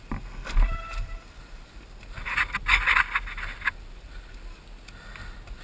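Mountain bike rolling over wooden ladder bridges and a slatted wooden berm: sharp knocks as the tyres hit the slats, then a burst of clattering about two seconds in. A steady deep rumble of wind runs under it on the helmet camera's microphone.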